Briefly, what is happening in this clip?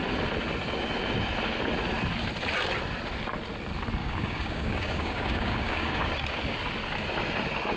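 Mountain bike descending a dirt trail: wind rushing over the microphone, mixed with the rumble and clatter of the bike over rough ground.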